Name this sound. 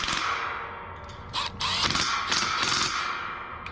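power drill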